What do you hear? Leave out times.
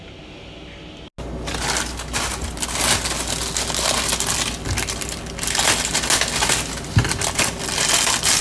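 Crinkling and crackling of food packaging being handled, full of sharp clicks, as a foam takeout clamshell box is handled and closed.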